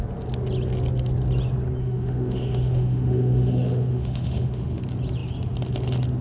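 Cross RC JT4 scale rock crawler creeping over rock: its Hobbywing Quickrun Fusion Pro brushless motor and gears give a steady hum, with scattered clicks of tyres and chassis on stone. Birds chirp in the background.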